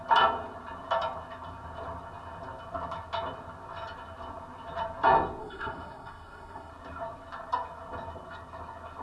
Netzow, Templin, Deutschland - iron furnace at work (contact)
(Sony PCM D50, DIY stereo contact mics)
Templin, Germany